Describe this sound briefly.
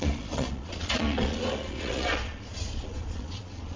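Car door window glass being pulled up out of the door, rubbing and scraping against the door's rubber seals and frame.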